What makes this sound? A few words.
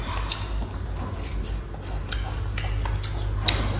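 clicks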